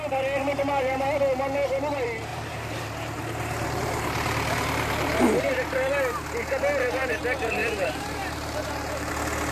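Sonalika DI 750 tractor's diesel engine running steadily under load as it drags a disc harrow through soil, with people's voices calling out over it at times.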